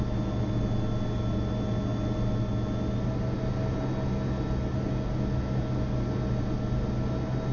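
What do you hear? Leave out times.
Steady cockpit noise of a Learjet 45 on final approach: the rush of airflow and the hum of its turbofan engines, with several steady tones held at one pitch throughout.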